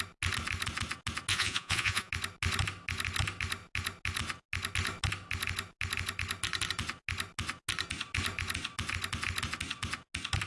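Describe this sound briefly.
Typing on a computer keyboard: a quick, uneven run of keystrokes.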